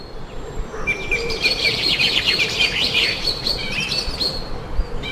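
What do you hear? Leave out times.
Birdsong: several small birds chirping and trilling together in a busy chorus.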